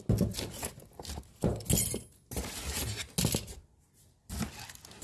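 Small loose metal embroidery-machine parts clink and knock as they are picked up and set down, about half a dozen sharp clinks with a brief pause in the middle.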